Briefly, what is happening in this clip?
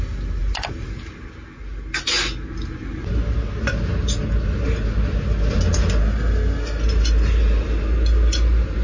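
Metal cooking pots and utensils clinking.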